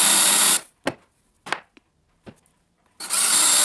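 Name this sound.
power drill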